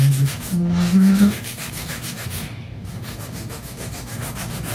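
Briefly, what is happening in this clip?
Hand nail file rasping back and forth across acrylic nails, shaping them: runs of quick strokes broken by short pauses.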